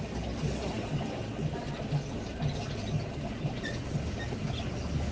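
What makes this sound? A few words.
aquarium pump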